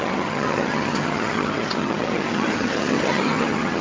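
City road traffic noise, with a vehicle passing whose low rumble swells in the middle and fades near the end.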